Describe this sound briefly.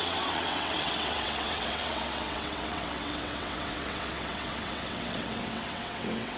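Diesel engines of heavy box trucks climbing a steep grade, an Isuzu FVZ passing close by.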